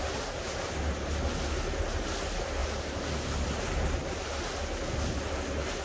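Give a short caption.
Wind buffeting the microphone aboard a small fishing boat under way, over the wash of water and a steady engine hum.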